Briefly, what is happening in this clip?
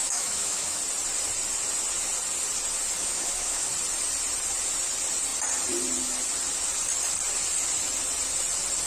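Diced potatoes frying in hot oil in a black kadai, a steady high sizzle.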